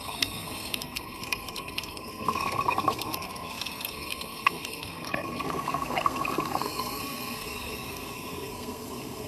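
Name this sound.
air bubbles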